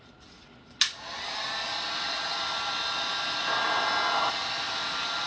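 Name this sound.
heat gun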